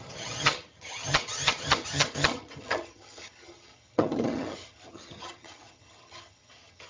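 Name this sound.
brad nailer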